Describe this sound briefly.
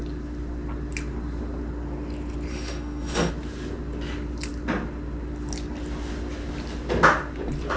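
A person eating a meal: quiet chewing with a few sparse clicks and taps of utensils on dishes.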